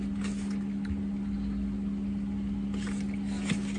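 A steady low-pitched hum from a running motor or appliance, with a few faint clicks and taps from handling.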